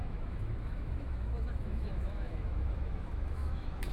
east Nanjing Road, Shanghai - Walking on the road
Walking on the road, walking in the Business Store hiking area, Very many people and tourists, Binaural recording, Zoom H6+ Soundman OKM II